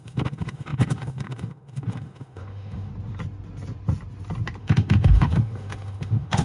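Plastic interior trim of a Tesla Model Y's overhead camera and mirror housing being handled and pressed up into the headliner: a run of small clicks, taps and rattles, with a heavier thump about five seconds in and a sharp click near the end as the trim is pushed into its clips.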